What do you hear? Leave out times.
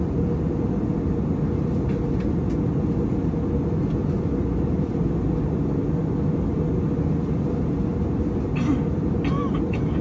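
Steady cabin noise of an Airbus A320neo in flight: engine and airflow rush, deep and constant, with no change in level.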